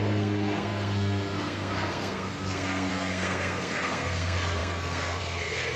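A small airplane flying overhead: a steady engine drone with a pitch that drifts slightly.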